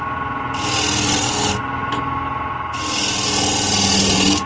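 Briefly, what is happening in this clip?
A wood lathe spins a dry spalted birch bowl blank while a gouge takes repeated cuts along its outside.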